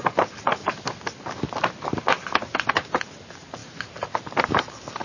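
Marker pen writing on a whiteboard: a faint, irregular run of short scratching strokes and taps as the words are written.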